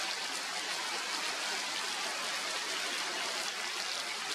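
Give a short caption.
Steady rain falling on forest trees and leaves.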